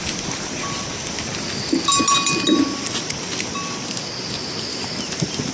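Small metal bells on goats clinking a few times, about two seconds in and again near the end, over a steady high-pitched drone.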